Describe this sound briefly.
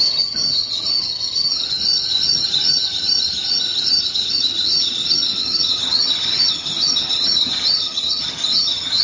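Cordless drill running under heavy load as it turns a 3D-printed planetary-gear winch that hoists a kayak.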